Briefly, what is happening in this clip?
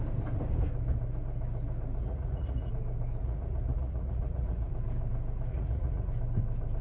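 Running sound inside a 2012 Isuzu Erga QKG-LV234L3 city bus, heard through open windows: its four-cylinder turbo-diesel hums steadily as the bus stops at a stop and pulls away again.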